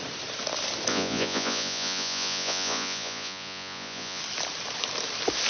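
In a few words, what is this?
golf cart tires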